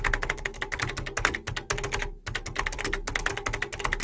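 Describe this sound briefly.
Typing on a Sanyo MBC-3000 keyboard with rare first-generation Fujitsu leaf spring clicky switches.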